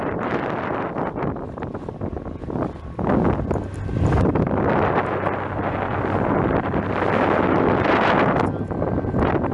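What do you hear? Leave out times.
Wind buffeting the microphone over the rush and splash of water along the hull of a small wooden boat under way.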